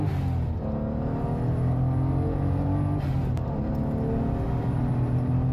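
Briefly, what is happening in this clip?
Turbocharged 3.2-litre 24-valve straight-six in a Mercedes-Benz W201, running 0.6 bar of boost and heard from inside the cabin. It pulls hard through the gears, its note rising in each gear.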